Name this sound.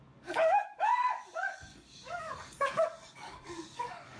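dog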